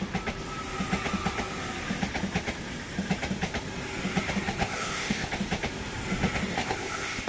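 Frecciarossa 1000 high-speed electric train passing slowly: its wheels click over the rail joints in quick groups, one group after another as the bogies go by, over a steady rolling rumble and the hum of its eight traction motors under power. The sound falls away near the end as the last car passes.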